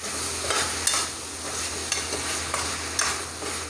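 A metal spoon stirring diced potato and ridge gourd frying in a nonstick pan on a gas stove. The pan sizzles steadily, with about five scraping strokes of the spoon against the pan.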